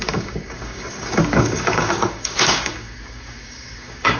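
A few sharp clicks and light clattering, busiest in the middle, with the loudest click about two and a half seconds in and another near the end.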